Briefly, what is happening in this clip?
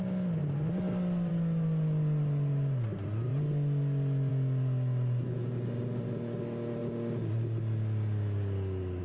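A 2017 Triumph Street Triple 765RS's inline three-cylinder engine through a Scorpion Serket Taper carbon slip-on exhaust, under way: its pitch climbs hard through several quick gear changes.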